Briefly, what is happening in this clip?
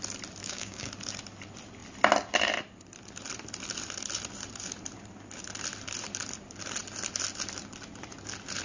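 Clear plastic bag of balloons crinkling and rustling as it is handled and pulled open, in a run of quick crackles.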